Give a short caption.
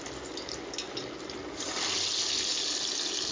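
Batter-coated cauliflower florets sizzling as they deep-fry in a pot of hot oil.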